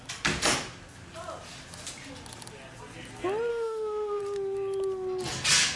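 A man's long, drawn-out 'ooooh' taunt: one steady held note lasting about two seconds, sliding up at its start. A sharp knock comes about half a second in, and a rush of noise near the end.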